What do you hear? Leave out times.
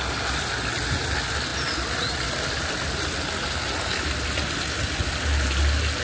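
Small garden-pond fountain splashing, its jets of spray falling onto the water.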